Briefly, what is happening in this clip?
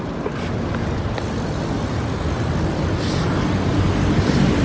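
Wind buffeting a phone microphone held out by a moving cyclist, mixed with road noise, with a few faint clicks.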